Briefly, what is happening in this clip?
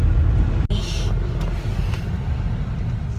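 Low, steady rumble of a car heard from inside the cabin, the road and engine noise of a car being driven.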